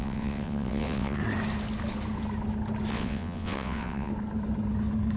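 A drift sock tossed over the side of a skiff and splashing into the sea, with short sharp splashes about two and a half and three and a half seconds in. Under it, a steady low hum and wind-and-water rush throughout.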